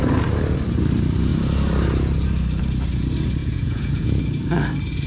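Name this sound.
motorcycle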